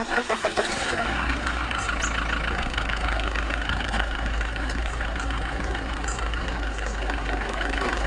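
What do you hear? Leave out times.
Birds chirping over a steady high insect drone.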